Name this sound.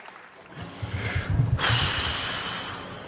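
applause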